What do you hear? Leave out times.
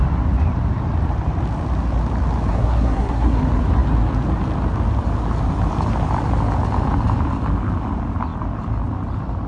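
Road traffic on a cobblestone street.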